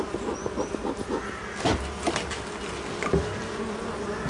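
Honeybees buzzing steadily at a hive that has just been smoked to calm them, with three sharp knocks, the loudest about two seconds in.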